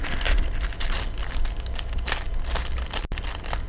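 Small plastic bags of diamond-painting drills rustling and crinkling as hands sort and push them in a plastic storage tray, broken by two split-second gaps.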